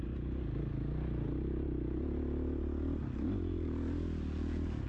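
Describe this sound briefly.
Enduro dirt bike engine revving up and down continuously on a trail ride, with clattering and scraping from the bike over rough ground.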